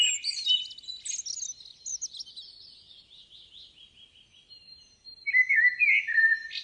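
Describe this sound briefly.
Birds chirping and singing in quick, high-pitched phrases.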